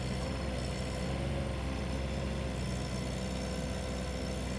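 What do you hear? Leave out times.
Bobcat 319 mini excavator's diesel engine running steadily while the log grapple works.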